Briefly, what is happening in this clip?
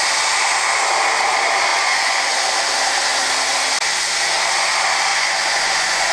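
Okuma GENOS M560-V vertical machining centre hard-milling S7 tool steel at 56 Rc with an end mill: a steady rush of air blowing at the cutter over the spindle's running tone, swelling and easing gently as the tool works across the floor.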